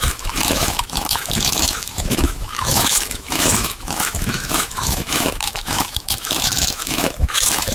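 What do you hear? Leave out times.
Potato chips being crunched and chewed, with irregular crisp crackles throughout.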